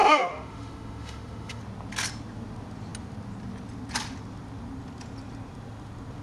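A drawn-out shouted drill command just at the start, then sharp slaps and clicks as honor guards snap their rifles up to right shoulder arms, with two louder strikes about two and four seconds in.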